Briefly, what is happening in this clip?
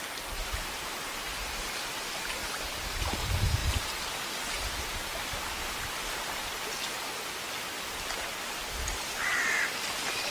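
Steady outdoor hiss of wind and small waves lapping on a lakeshore.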